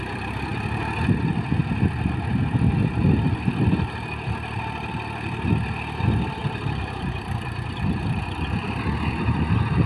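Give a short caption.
Massey Ferguson 241 tractor's three-cylinder diesel engine running steadily under load while working a flooded paddy field. It grows louder as the tractor comes closer.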